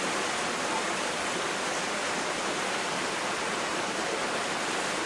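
Steady rush of flowing water, an even hiss that does not let up.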